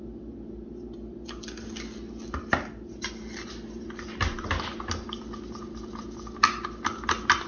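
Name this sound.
paint cups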